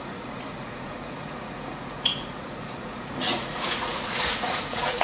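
A spoon stirring a thick sauce in an iron wok, scraping and clinking against the pan, starting a little past halfway. Before it there is a low steady hiss and one sharp click.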